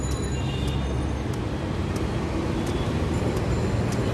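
Steady roadside traffic rumbling with vehicle engines. Faint, sharp ticks come at irregular moments, from a machete chopping the husk off palm fruits.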